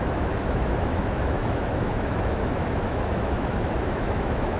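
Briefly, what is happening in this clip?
Waterfall and river water rushing in a steady, unbroken wash with a low rumble underneath.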